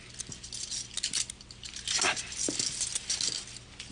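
Steel handcuffs clinking and clicking, a run of short irregular metallic clicks from the chain and cuffs as the cuffed hands move.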